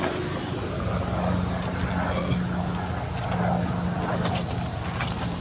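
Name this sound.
engine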